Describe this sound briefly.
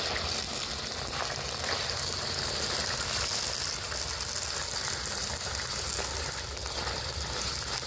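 Dung beetles deep-frying in hot oil in a steel wok.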